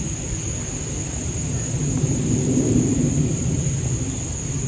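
Distant low rumble of an Airbus A319-111's jet engines passing overhead, swelling a little about three seconds in. A steady high-pitched insect buzz runs under it.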